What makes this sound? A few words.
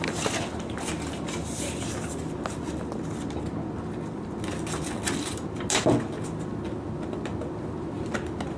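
scissors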